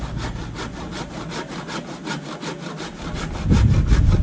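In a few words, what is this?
hand saw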